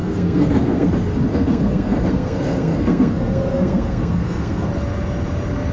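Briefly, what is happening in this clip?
Keikyu Main Line local train pulling away.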